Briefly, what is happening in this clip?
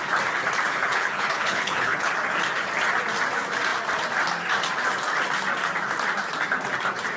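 A roomful of people applauding, many hands clapping together in a dense, continuous patter.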